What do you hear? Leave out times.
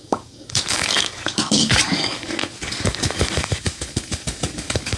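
Gloved hands rubbing, scratching and crinkling over a bare foot and ankle.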